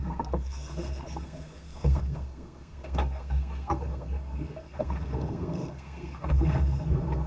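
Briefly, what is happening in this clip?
Lake water slapping against the hull of a small fishing boat, with a low rumble and a run of knocks and thumps on the boat as the crew works a hooked fish.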